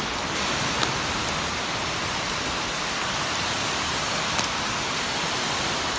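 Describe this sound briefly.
Surf breaking on a sandy beach: a steady, even wash of noise, with a few faint clicks.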